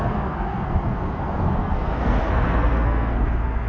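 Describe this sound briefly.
Steady rush of wind and road traffic heard while riding a bicycle along a highway shoulder.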